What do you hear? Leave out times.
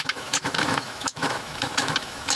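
Royal Sovereign FS-500 electric coin sorter's motor running with a steady hum while coins and metal rattle and click continuously at its jammed penny slot.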